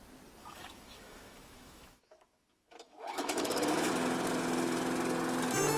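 Small petrol engine of a grass-cutting machine starting up loud and running with a fast, even pulse after a sudden cut about two seconds in. Before the cut there is only faint background with a few light knocks.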